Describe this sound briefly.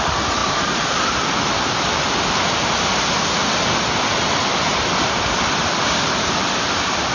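Fast mountain river rushing over rapids: a steady, even roar of churning whitewater.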